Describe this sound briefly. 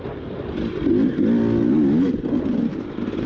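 Enduro dirt bike engine revving hard and dropping back again and again as the throttle is opened and closed, with scattered knocks and clatter.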